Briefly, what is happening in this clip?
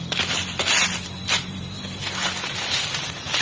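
Sticks prodding and dragging a leaf-wrapped food package out of smouldering charcoal embers: scattered rustles and short crackles and clicks.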